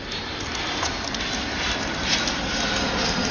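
Clear plastic and cardboard packaging of a toy truck set crinkling, crackling and clicking as it is handled and turned, over a steady background noise.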